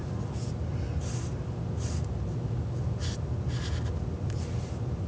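Black felt-tip marker drawn across paper in about six short, scratchy strokes as an outline is traced.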